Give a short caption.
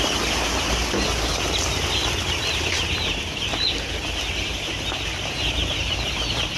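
A brooding flock of some three thousand two-day-old chicks peeping, a dense, unbroken chorus of short, high, overlapping chirps.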